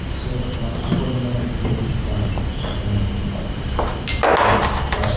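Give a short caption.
Loose pieces of natural stone knocking and scraping against one another and the wooden table as they are fitted together.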